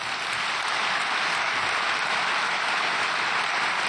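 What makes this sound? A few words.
audience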